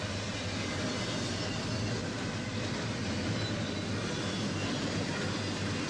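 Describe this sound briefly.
Double-stack intermodal freight cars rolling past: a steady, loud rumble and clatter of steel wheels on the rails, with thin high squealing tones from the wheels coming and going.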